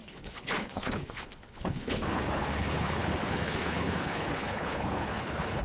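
A few knocks and thumps, then an old jeep's engine running steadily as it drives along a dirt road. Near the end the sound turns to a deeper rumble heard from inside the cab.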